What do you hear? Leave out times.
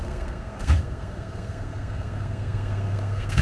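A steady low mechanical hum, with four sharp knocks over it.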